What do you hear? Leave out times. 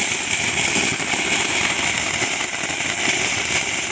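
Ground fountain fireworks spraying sparks with a steady rushing hiss.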